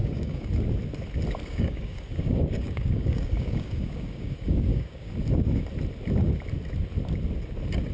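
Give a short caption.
Wind rumbling and buffeting on the microphone of a chest-mounted camera on a bicycle riding a bumpy dirt and grass trail.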